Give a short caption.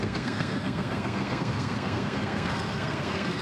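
Steel wheels of double-stack intermodal well cars running steadily past on the rails: a loud, even rumble with scattered light clicks.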